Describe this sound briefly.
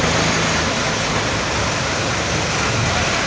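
Large tour bus driving slowly past at close range and pulling away, its diesel engine running steadily under the noise of the passing coach.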